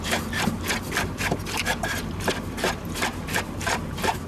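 Chef's knife slicing through sausages into rounds on a wooden cutting board, the blade knocking the board at about four cuts a second.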